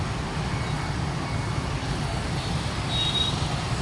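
Steady traffic noise from a jam of motorbikes and cars crawling in rush-hour traffic: a dense low engine rumble under a hiss of road noise, with a brief high beep about three seconds in.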